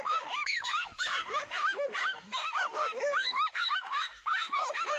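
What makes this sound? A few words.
dog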